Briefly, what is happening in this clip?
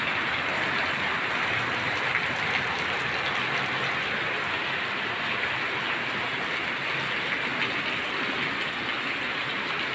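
Heavy tropical rain pouring down steadily: a dense, even hiss of downpour.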